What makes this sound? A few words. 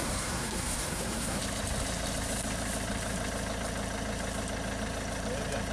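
car engine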